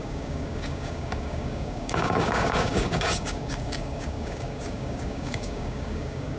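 A brief cluster of clicks and rustling, the sound of close handling, about two seconds in over faint room tone, with a few faint ticks after it.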